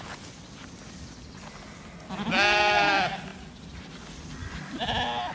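Zwartbles sheep bleating: one loud bleat about a second long a little before the middle, then a shorter, fainter bleat about two seconds later.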